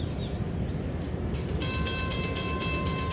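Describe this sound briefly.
Western Cullen Hayes mechanical grade-crossing bell ringing rapidly as the crossing activates for an approaching train.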